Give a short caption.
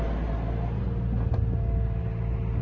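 Diesel engine of a Wacker Neuson SW16 skid steer running under load as the machine drives across the yard, its engine note swelling and easing a few times as it moves and turns.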